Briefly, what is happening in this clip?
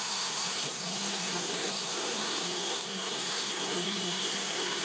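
Electric drill spinning a hole saw, cutting the center hole through the boat deck's rubber tread.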